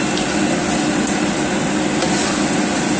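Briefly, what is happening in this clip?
A plastic spatula stirs chicken wings and potato curry in a nonstick pan, with light knocks of the spatula against the pan.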